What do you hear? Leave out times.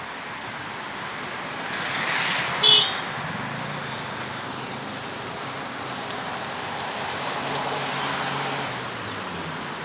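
Steady road traffic with vehicles passing.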